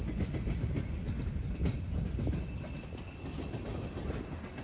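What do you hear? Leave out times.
Freight train passing close by: steel wheels clattering and rumbling over the rail joints as tank cars, covered hoppers and autoracks roll past.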